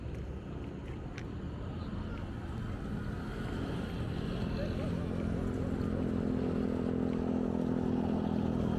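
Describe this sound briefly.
Roadside traffic ambience with people's voices.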